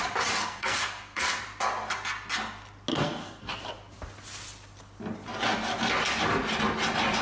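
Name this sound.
paint stripping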